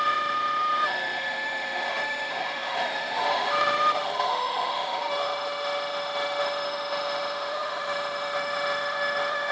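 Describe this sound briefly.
Homebuilt CNC router running a V-bit rastering cut in wood: a steady motor whine with shrill tones whose pitch steps down and back up a few times as the machine's moves change.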